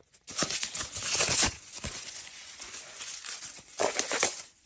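Plastic bubble wrap crinkling and crackling as hands pull it off a small boxed camera. The handling comes in irregular bouts, heaviest about half a second in and again near the end.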